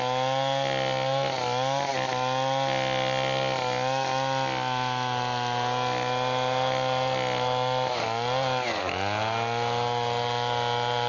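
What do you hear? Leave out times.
Stihl MS 070 two-stroke chainsaw ripping lengthwise through a mahogany log at high revs, its pitch dipping and recovering again and again as the chain bogs under load in the cut.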